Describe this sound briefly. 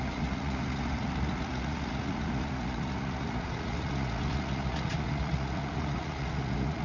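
Diesel engine of a dump truck running steadily while its hydraulic hoist tips up the loaded bed to dump sand.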